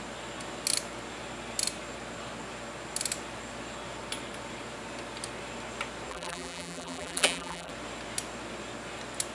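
Scattered light metallic clicks and ticks from a hand wrench tightening the camshaft cap bolts to torque, the sharpest click about seven seconds in, over a steady background hum.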